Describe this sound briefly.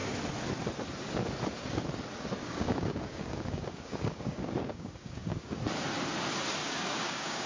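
AV-8B Harrier II jet's Pegasus turbofan engine running at high power: a loud, steady rushing roar.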